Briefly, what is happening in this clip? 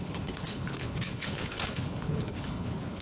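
Baked rosemary focaccia torn apart by hand.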